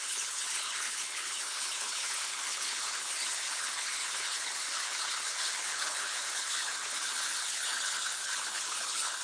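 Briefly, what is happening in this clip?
A CNC plasma cutter torch cutting 12-gauge steel sheet over a water table: the arc and air make a loud, steady hiss.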